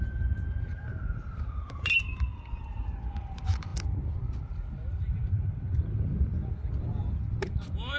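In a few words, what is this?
voices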